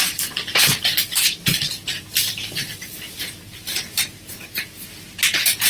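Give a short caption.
Origami paper rustling and crinkling as it is folded and creased by hand, with the scrape of a flat folding tool pressing the folds: an irregular run of soft crackles and swishes with short pauses.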